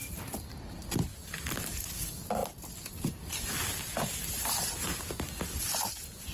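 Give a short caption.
Hands digging and rummaging through loose soil in a plastic barrel: a continuous gritty scraping and crumbling, with a few brief sharper knocks.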